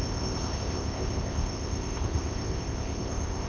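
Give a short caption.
Loud steady rush of wind buffeting the phone microphone on a moving RoRo ferry's open deck, over the deep drone of the ship's engines with a steady high whine.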